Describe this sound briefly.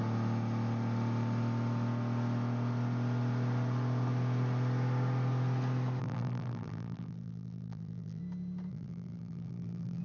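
The engine of a heavy turbocharged SUV pulling hard under full acceleration, heard from inside the cabin.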